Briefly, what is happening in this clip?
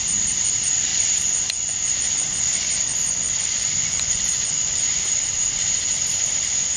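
Crickets chirping in a steady, fast-pulsing high trill.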